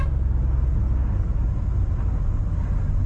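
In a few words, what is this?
vehicle horn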